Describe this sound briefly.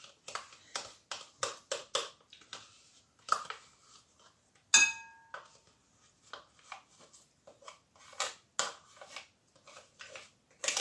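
Light taps and scrapes as a plastic yogurt pot is emptied into a glass mixing bowl.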